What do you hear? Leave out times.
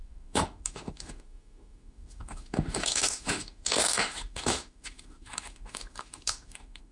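Thick slime being pressed, stretched and squeezed by hand: sticky crackling and tearing sounds in irregular clusters, with short quiet gaps between.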